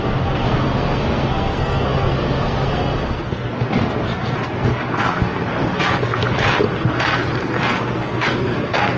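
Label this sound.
footsteps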